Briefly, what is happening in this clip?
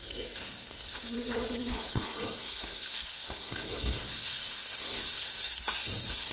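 Chopped onions, ginger and garlic sizzling in hot mustard oil in a metal kadai, with a spatula scraping and stirring them round the pan.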